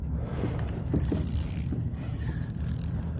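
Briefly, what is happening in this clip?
Electric trolling motor running with a steady low hum, mixed with scattered light clicks and knocks.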